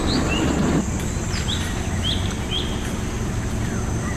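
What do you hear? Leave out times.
Forest ambience: short bird chirps over a steady high insect drone.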